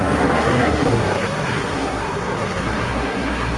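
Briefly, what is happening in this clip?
Street traffic on a snow-covered road: the tyre hiss of passing cars swells and fades.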